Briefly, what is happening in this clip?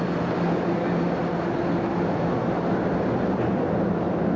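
SEPTA Kawasaki LRV subway-surface trolley (K-car) running through an underground station.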